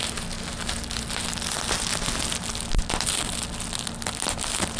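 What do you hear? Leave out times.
Plastic bubble wrap being popped by hand: irregular sharp pops, a handful much louder than the rest, over the constant crinkling of the sheet being squeezed and handled.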